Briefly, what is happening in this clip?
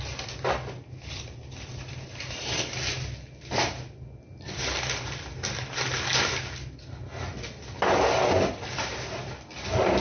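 Thin paper sheets rustling and crinkling as they are handled, sorted and pressed flat, in a series of bursts.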